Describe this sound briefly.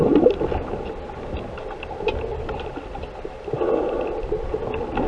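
Muffled underwater water noise through a waterproof camera.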